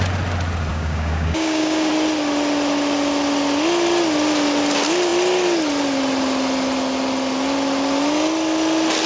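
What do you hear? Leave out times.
Railway snowplough pushing through deep snow.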